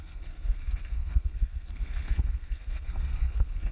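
Downhill bike ride on a rough dirt trail: a heavy low rumble of wind buffeting the microphone, broken by irregular sharp knocks and rattles from the bike over bumps.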